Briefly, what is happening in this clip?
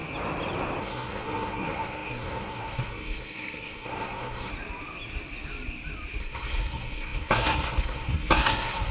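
A steady, high-pitched insect chorus drones without a break.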